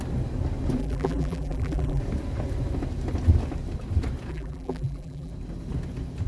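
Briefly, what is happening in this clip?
Four-wheel-drive vehicle crawling slowly along a muddy dirt trail, heard from inside the cab: a steady low engine rumble with the rattle and crunch of tyres over rough ground.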